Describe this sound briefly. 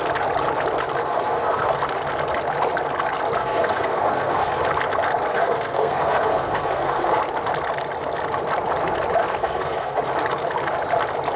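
Running water: a steady, even rush with no pauses.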